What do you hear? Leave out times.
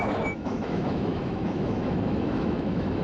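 London Underground train running, heard from inside the carriage: a steady low rumble of wheels and running gear.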